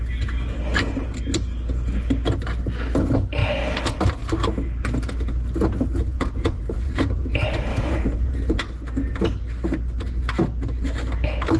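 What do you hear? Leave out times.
Clicking and scraping of a soap dispenser's mounting nut and fittings being worked by hand under a sink.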